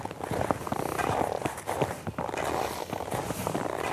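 Skis crunching and scraping on groomed snow, step by step, as a skier side-steps up a slope with the skis edged into the hill. Faint and irregular.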